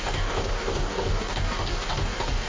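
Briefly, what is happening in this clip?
Vintage Petter McLaren B2 diesel engine idling in neutral with a steady, even beat, freshly refilled with SAE 30 mineral oil and run for a few minutes to circulate the new oil.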